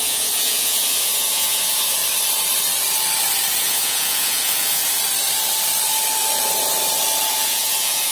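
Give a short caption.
Garrett GTP30 diesel-fuelled gas-turbine APU starting up.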